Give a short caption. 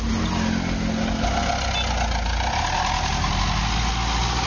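Mitsubishi Fuso dump truck's diesel engine running close by as the truck pulls away, revving up with a rising pitch.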